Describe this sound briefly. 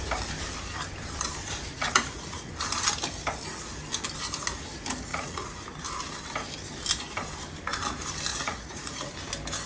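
Spatula stirring sugar and water in a kadai: quiet swishing of the water and scraping of the sugar grains on the pan bottom, with light, irregular taps of the spatula against the pan.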